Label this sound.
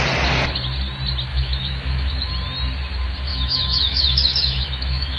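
birds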